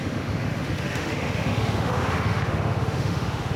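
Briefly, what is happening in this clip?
Wind buffeting the microphone: a steady, rough low rumble.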